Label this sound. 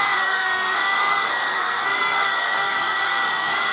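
vacuum cleaner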